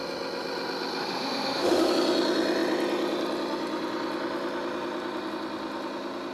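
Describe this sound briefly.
Tamiya Knight Hauler 1/14 RC truck's sound module playing a V8 engine sound, idling and revving up as the truck drives.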